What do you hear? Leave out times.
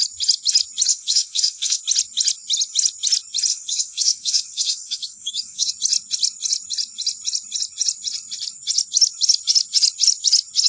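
White-breasted waterhen chick peeping.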